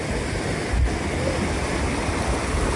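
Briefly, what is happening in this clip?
Steady rushing of a rain-swollen creek, with wind buffeting the microphone in low bumps now and then.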